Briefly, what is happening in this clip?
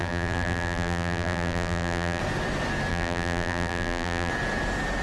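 Steady engine and road noise heard inside a moving vehicle's cabin, with a low hum and a thin, steady high whine over it.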